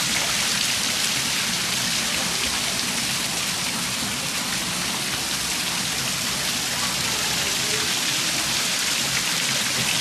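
Heavy rain falling steadily on a rooftop, with runoff pouring off the edge of a sloped roof: an even hiss with faint scattered drop ticks.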